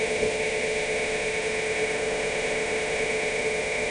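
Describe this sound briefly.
Radio-controlled Thunder Tiger model helicopter in an MD 369 scale body spooling up.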